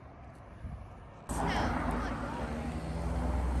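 Car traffic on a street close by, with a car passing the microphone. It comes in abruptly and loud about one and a half seconds in, with a heavy low rumble, after quieter outdoor background.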